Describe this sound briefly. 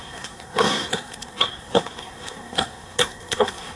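An axe chopping through a small hardwood pole.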